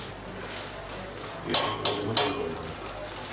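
Metal spatula stirring food in a frying pan, scraping, with three sharp clanks against the pan in quick succession about one and a half seconds in.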